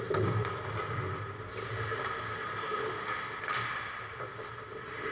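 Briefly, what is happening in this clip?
Ice hockey play around the goal: skates scraping on the ice and sticks clattering over a steady hum.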